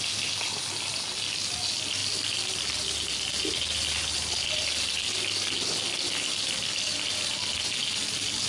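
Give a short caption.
A steady crackling hiss, with a few faint short knocks here and there.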